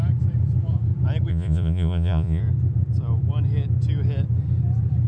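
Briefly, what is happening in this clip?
A vehicle engine idling close by.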